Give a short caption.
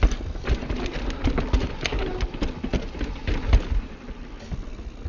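Transition Sentinel full-suspension mountain bike rolling over bumpy sandstone slickrock: a steady low tyre rumble with frequent sharp clattering knocks as the bike hits rock ledges.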